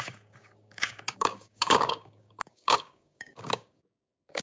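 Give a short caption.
Chef's knife chopping a carrot on a bamboo cutting board: a quick run of separate sharp chops.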